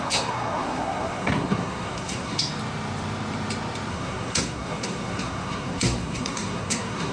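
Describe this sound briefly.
Scattered light metal clicks and clinks, about seven at uneven intervals, as steel clutch-pack parts are handled in a 4L60E-style transmission's 3-4 clutch drum, over a steady low hum.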